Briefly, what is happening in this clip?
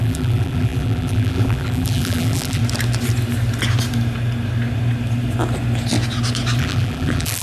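Shih Tzu puppies playing: scuffling and rustling on a shaggy rug with scattered small knocks.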